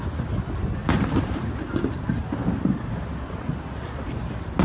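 Aerial fireworks shells bursting: two sharp booms, one about half a second in and the other near the end, over the steady low rumble of the display.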